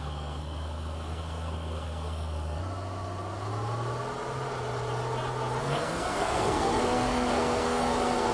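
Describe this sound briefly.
1964 Unimog's turbo diesel engine labouring as it climbs a steep, muddy slope.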